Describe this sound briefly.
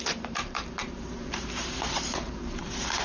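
Thick coffee-brown slime being stretched, pulled apart and pressed by hand, crackling and popping with many small sharp clicks.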